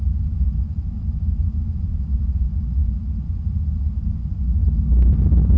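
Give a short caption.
Boeing 737-800 cabin noise.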